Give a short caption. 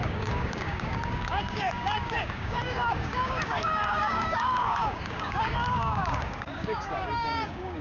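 Scattered, mostly indistinct shouts and calls from coaches and spectators along a football sideline, coming in bursts.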